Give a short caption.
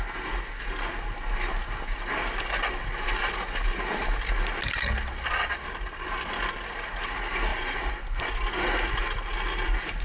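Camera-microphone sound of a 2012 Zero MX electric dirt bike being ridden over rocky dirt trail: a rough, steady rush of wind buffeting and rattling from the bike, with no engine note.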